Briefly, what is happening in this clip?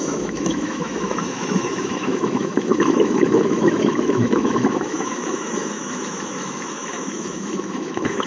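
Scuba breathing heard underwater.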